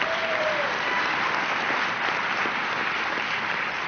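Audience applauding steadily in a hall, heard on an old cassette recording with the top end dulled.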